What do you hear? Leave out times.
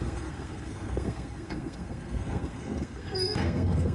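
Heavy earthmoving machinery running with a low rumble.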